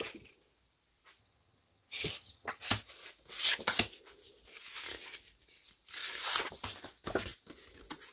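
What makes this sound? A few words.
plastic sleeve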